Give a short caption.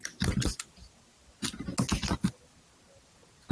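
Computer keyboard typing in four bursts of quick clicks.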